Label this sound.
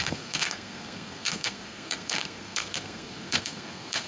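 carbon arc welder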